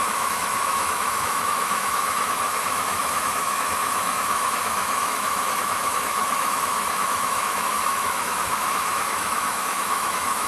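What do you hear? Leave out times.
7¼-inch gauge live steam New York Central Dreyfuss Hudson locomotive running on a test bench with its wheels spinning free, giving a loud, steady hiss of steam.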